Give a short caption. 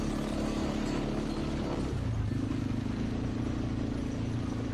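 Quad bike (ATV) engine running steadily under way, heard close up from aboard.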